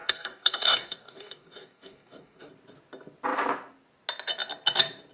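Aluminum mounting plate being fitted onto an electric motor's face and bolts put into it: four short bursts of metal clinking and scraping, some with a brief metallic ring.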